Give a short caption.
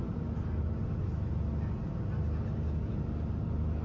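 Alexander Dennis Enviro300 bus's diesel engine running, heard from the rear seats inside the saloon.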